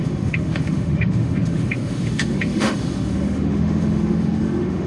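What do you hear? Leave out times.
Car driving along a city street: a steady low engine and road rumble.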